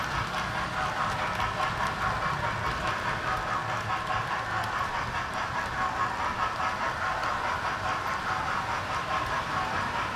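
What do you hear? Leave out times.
Model train running on its track, heard from on board: a steady motor hum with the wheels rattling over the rails in a quick, continuous flutter.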